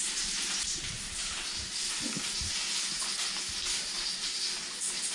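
A steady hiss with a few faint clicks of a metal fork against a china plate.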